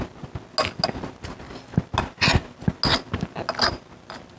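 Metal spoon clinking and scraping against a ceramic bowl in a string of short, irregular clicks, some with a brief ring, busier in the second half, with chewing between them.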